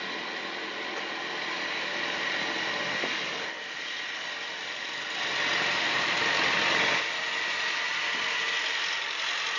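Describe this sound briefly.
Road traffic with a farm tractor pulling a heavily loaded trolley approaching slowly.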